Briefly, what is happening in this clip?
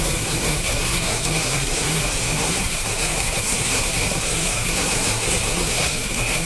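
BharatBenz 1623 bus's 230 hp diesel engine running steadily at cruising speed, heard from inside the cab together with road noise.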